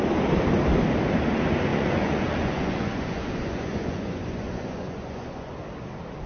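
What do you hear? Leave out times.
Ocean surf breaking and washing ashore in a continuous rush. It swells and eases in slow surges.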